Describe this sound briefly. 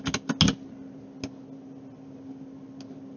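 Computer keyboard typing.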